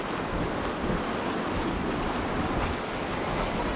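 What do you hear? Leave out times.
Steady wash of ocean surf on the beach, with the chatter of a crowd of beachgoers and wind buffeting the microphone.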